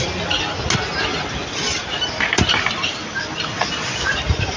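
A long-handled hoe chopping into soil: two sharp strikes about a second and a half apart, then a couple of fainter knocks.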